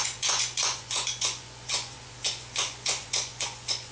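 Hairdressing scissors snipping in a quick series of short, sharp clicks, about four snips a second with a brief pause about one and a half seconds in, as the tips point cut into the ends of a mannequin's pigtail to texturize it.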